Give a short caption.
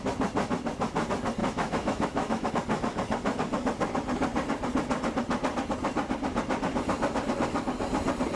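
Narrow-gauge steam locomotive running slowly with a regular rhythmic chuffing and wheel clatter on the rails.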